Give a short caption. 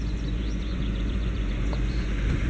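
Challenger MT765C tracked tractor's diesel engine running steadily at a standstill.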